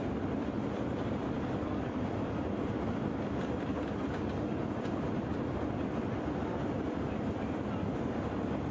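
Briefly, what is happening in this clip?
Boeing 707 cabin noise in flight: a loud, steady rush of engine and airflow sound that does not change.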